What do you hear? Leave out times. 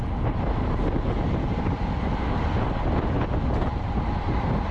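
Wind rushing over the microphone of a camera riding along in a bicycle race at speed: a loud, steady rush, heaviest in the low end.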